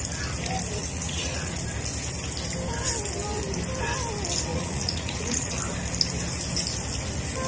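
Steady hissing and crackling of food cooking on a stove, even throughout.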